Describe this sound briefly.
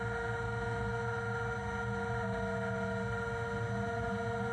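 Compact trim router on a DIY CNC gantry running at steady speed while its bit carves particleboard, giving a constant high whine over a low rumble. A weaker tone steps up and down in pitch as the carriage moves across the board.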